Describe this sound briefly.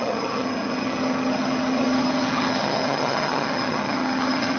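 Oslo tram heard from inside as it comes into a stop: a steady electrical hum from the tram.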